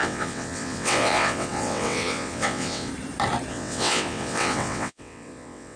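A utensil stirring macaroni in a pan, with a scraping texture and a few sharp clinks against the pan. It cuts off about four and a half seconds in.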